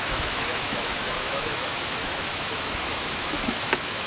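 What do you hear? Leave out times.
Steady rush of a shallow stream running over a small weir, with a few short knocks.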